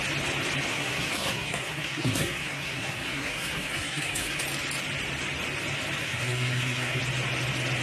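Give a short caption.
Lampshade spot welding machine running with a steady electrical hum and hiss.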